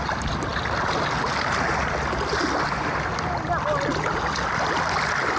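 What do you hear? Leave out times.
Shallow water sloshing and splashing around bare feet wading through it, with faint voices in the background.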